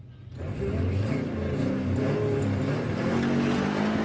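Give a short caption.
Subaru Impreza WRX STI's turbocharged flat-four engine heard from inside the cabin.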